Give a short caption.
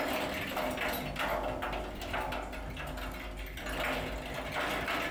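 Kinetic sound sculpture of a rusty oil drum with spoons and wire, driven by a motor: faint, irregular clinking and rattling of the spoons over a steady low motor hum.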